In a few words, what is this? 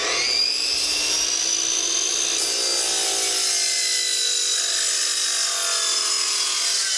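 chop saw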